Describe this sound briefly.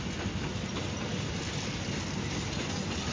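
Diesel freight locomotive approaching and passing close by.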